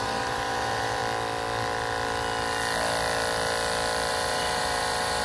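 Small portable air compressor running steadily, an even motor hum at an unchanging pitch, as it pumps air into a large party balloon.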